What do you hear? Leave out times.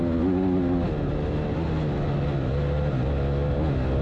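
Dirt bike engine under race throttle, heard close up from a camera mounted on the bike.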